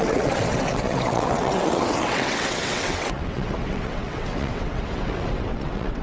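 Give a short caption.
Surf washing against the jetty with wind buffeting the microphone: a loud, steady rush.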